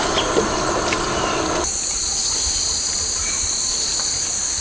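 Rainforest insect chorus, a steady high-pitched hum. For the first couple of seconds it lies under louder noise from the boat on the river, which cuts off abruptly.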